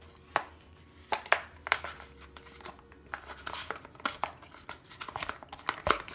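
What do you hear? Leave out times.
Handling noise from unpacking: rustling and scraping of a white cardboard packaging insert as a neckband earphone cable and earbuds are pulled out of their moulded slots, with scattered sharp clicks and taps.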